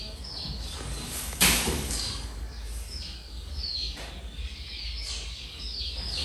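Short high chirps falling in pitch, repeating about every half second, over quiet room tone. One thump about one and a half seconds in as a young macaque lands on the tiled floor.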